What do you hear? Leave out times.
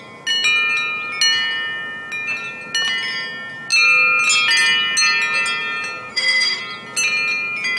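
Large wind chime with long metal tubes.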